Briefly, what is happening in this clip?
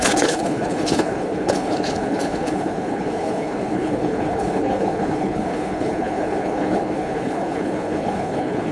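Inside a car driving slowly: a steady engine and road hum.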